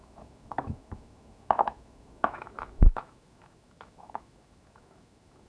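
Small clicks and knocks of RC shock parts being handled, as metal pivot balls are squeezed with pliers into plastic shock rod ends. About three seconds in comes one sharp, loud knock as a shock is set down on the workbench, followed by a few faint ticks.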